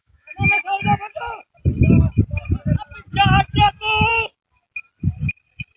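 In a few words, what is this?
voice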